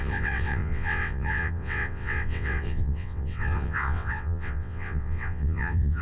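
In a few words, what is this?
turkey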